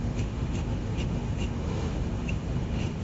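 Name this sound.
scissors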